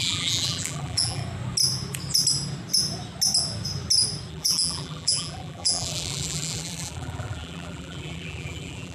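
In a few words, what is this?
lovebird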